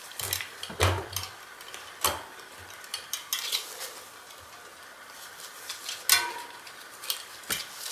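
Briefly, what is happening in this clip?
The loose bicycle chain of a homemade chain whip and metal tools clinking and rattling as they are handled around a bicycle cassette, in scattered, irregular clicks with short quiet gaps.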